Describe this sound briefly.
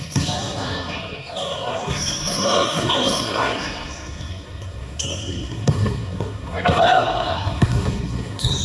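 Basketball being dribbled and bounced on an indoor court floor, irregular sharp thuds throughout, echoing in a large sports hall, with players shouting in the background.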